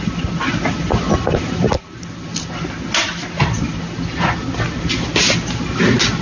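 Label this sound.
cardboard box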